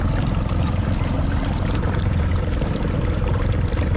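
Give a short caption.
Fishing boat under way: a steady motor hum under water rushing past the hull.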